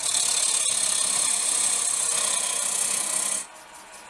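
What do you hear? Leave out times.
Wood lathe hollowing a spinning blank of hard, still-wet ash with a narrow 8 mm cutter: a rough scraping hiss of the tool peeling off shavings.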